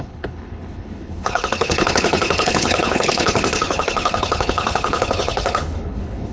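Electric gel-ball blaster (splat gun) firing a full-auto burst: a rapid, even clatter of shots from its motor-driven gearbox, starting just under one and a half seconds in and lasting about four seconds before cutting off.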